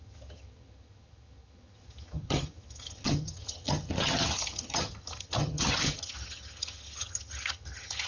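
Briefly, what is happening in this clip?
Crunchy slime full of foam beads being kneaded and squeezed by hand, giving a dense run of crackling and popping.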